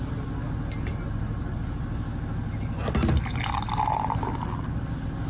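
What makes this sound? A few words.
glass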